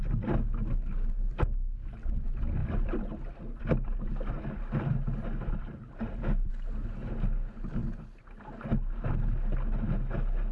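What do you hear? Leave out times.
Wind buffeting the microphone in a steady deep rumble, with water slapping and splashing against the hull of an Optimist sailing dinghy making way through choppy water.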